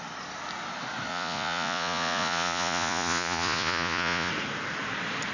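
A car driving past on the road, its tyre and engine noise growing to a peak a little past halfway and then fading away.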